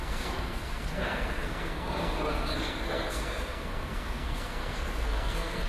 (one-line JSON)
{"title": "Margit híd, Budapest, Hungary - (156 BI) Metro at Margit hid", "date": "2017-06-14 14:56:00", "description": "Binaural recording on a metro platform at Margit hid.\nRecorded with Soundman OKM on Sony PCM D100", "latitude": "47.52", "longitude": "19.04", "altitude": "107", "timezone": "Europe/Budapest"}